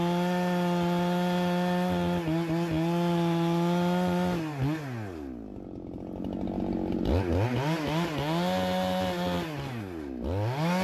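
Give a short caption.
A Neo-Tec chainsaw, a Husqvarna 395 clone, runs at full throttle through a large log, its pitch sagging again and again as the chain bites under load.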